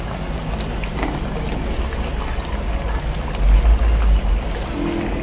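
Water dripping and trickling from freshly drained, parboiled rice in a strainer into the pot of hot cooking water beneath, a steady light patter, with a low bump about three and a half seconds in as the strainer is handled.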